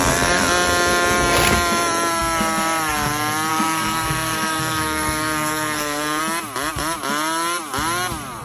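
Two-stroke chainsaw running at high revs while bucking a log, its pitch sagging a little under load. About six and a half seconds in, it revs up and down several times and then drops away.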